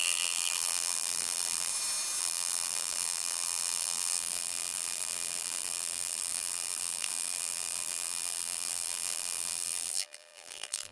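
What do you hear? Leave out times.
Chinese mini lathe running: a steady motor and spindle whine with high, even overtones, while the spinning aluminium handle is turned and polished with a rubbing hiss.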